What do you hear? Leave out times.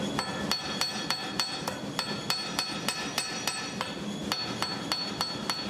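Hammer blows on a red-hot steel knife blank on an anvil.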